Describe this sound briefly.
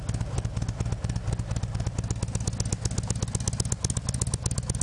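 Harley-Davidson Ultra Classic's Fuel Moto 107-cubic-inch V-twin, with Wood TW-555 cams and a Jackpot 2-1-2 exhaust with 3.5-inch slip-on mufflers, idling steadily, heard from behind at the mufflers.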